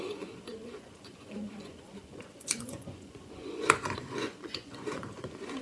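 A person chewing a mouthful of breakfast cereal, with a few sharp clicks among the chewing. The loudest click comes about three and a half seconds in.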